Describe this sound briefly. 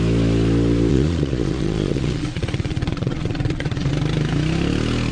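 Off-road vehicle engine revving hard and held at high revs while pulling through a mud drag.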